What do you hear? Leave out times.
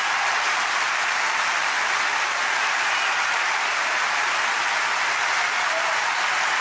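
A large arena crowd applauding: dense, steady clapping with no break.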